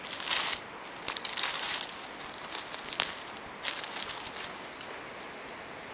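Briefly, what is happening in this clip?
A hand scraping and brushing through forest-floor litter of dry leaves, needles and soil around a mushroom.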